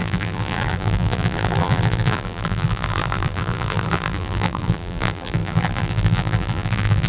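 Small screwdriver driving screws into a laptop's plastic bottom case: faint scattered clicks and scrapes, with two sharper ticks about four and a half seconds in.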